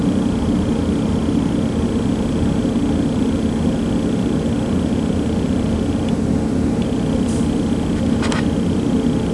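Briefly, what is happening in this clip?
Steady low hum and rumble of background noise.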